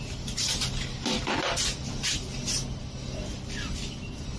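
A few short knocks and clatters of objects being handled, loudest in a quick cluster about one and a half seconds in, over a faint steady low hum.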